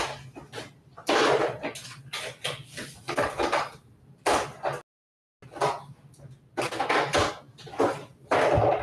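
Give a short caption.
Someone rummaging through belongings, with a string of irregular clattering knocks and scrapes as objects are moved and set down.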